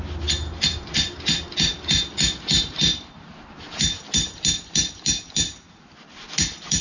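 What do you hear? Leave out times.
Rapid metal-on-metal tapping on a Yard-Man MTD snowblower's stripped auger gear and gearbox, driving them along the rust-seized auger shaft.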